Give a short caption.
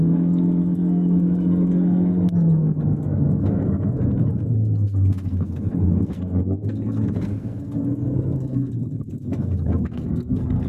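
Proton Saga FLX's Campro four-cylinder engine with CVT, heard from inside the cabin while lapping a circuit. It holds a high, level note under throttle, dips briefly.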